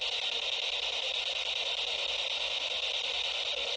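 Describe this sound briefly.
SB-7 spirit box sweeping rapidly through radio stations, giving a steady, loud hiss of radio static with a fast, choppy flutter.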